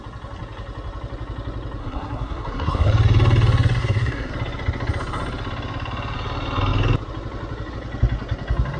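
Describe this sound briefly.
Royal Enfield Himalayan's single-cylinder engine running while riding, with an even low thumping.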